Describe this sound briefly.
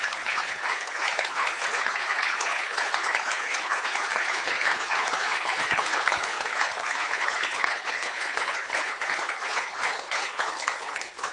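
Audience applauding, a long, steady round of clapping.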